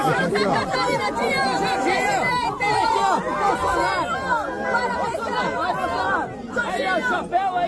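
A crowd of many people talking and calling out at once, close by: a dense tangle of overlapping voices with no single speaker standing out.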